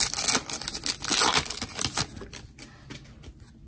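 Foil wrapper of a Donruss Optic football trading-card pack being torn open by hand. Crinkling rips fill the first two seconds, the loudest about one and a half seconds in, then fainter rustling as the cards come out.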